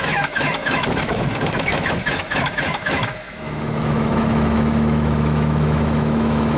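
Robin light aircraft's piston engine starting: an uneven, irregular clatter as it cranks and catches, settling about three and a half seconds in into a steady running drone.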